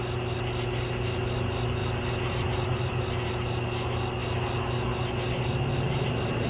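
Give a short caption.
A steady chorus of night insects chirping in a fast, even pulse, over a low steady hum.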